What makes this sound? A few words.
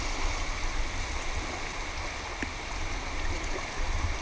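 river rapids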